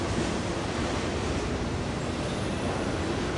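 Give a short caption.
Double-stack intermodal freight train rolling past close by: steady noise of the well cars' wheels on the rails.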